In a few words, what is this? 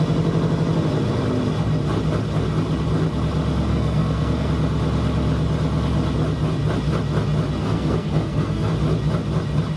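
car engine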